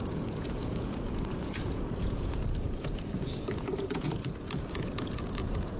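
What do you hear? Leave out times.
Steady rush of wind and water around a sit-on-top fishing kayak at sea, with scattered knocks and clicks from handling the tackle and the catch.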